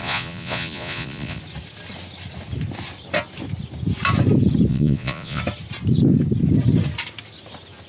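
Two loud animal calls, like livestock bleating, about four and six seconds in, with a few sharp clinks of hollow concrete blocks being handled just before them.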